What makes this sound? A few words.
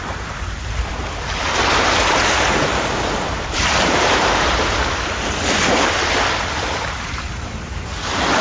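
waves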